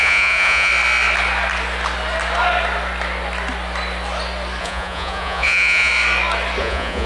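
Gym scoreboard buzzer sounding twice, a long blast then a shorter one, the signal for a substitution during a stoppage in a basketball game.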